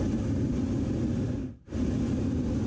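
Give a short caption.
Hot air balloon's propane burner firing in five loud blasts.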